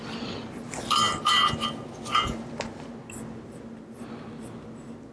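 A few light metallic clinks: two close together about a second in, and a fainter one a second later, as a soldering iron is set back in its metal stand.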